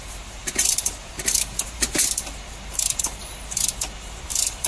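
Ratchet wrench working a bolt at the hub of a Toyota Hilux engine's timing gear: short bursts of metallic clicking repeat about every three-quarters of a second, one burst per stroke of the handle.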